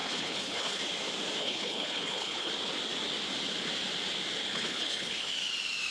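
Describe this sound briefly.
F-15 fighter's twin jet engines running at taxi power: a loud, steady high whine over a rushing noise.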